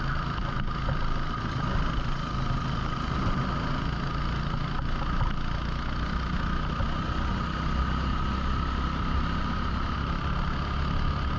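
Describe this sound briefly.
A 14 hp rental kart engine running continuously at racing revs, its pitch rising and falling slightly.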